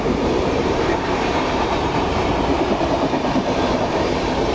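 An express passenger train running through a station at speed: a loud, steady rush and rumble of coach wheels on the rails.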